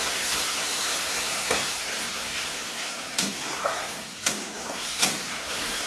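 Tomato purée sizzling in hot oil and ghee in a metal kadhai while a spatula stirs it. The sizzle slowly dies down, and the spatula clicks sharply against the pan three times in the second half.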